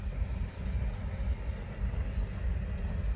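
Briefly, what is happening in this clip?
1882 Baldwin narrow-gauge steam locomotive on the move.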